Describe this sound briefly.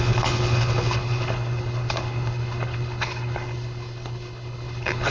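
Plastic blister packaging being handled and pulled open, crinkling and clicking in bursts.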